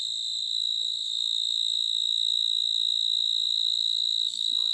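Night insects, cricket-type, trilling in one steady, high-pitched, unbroken tone.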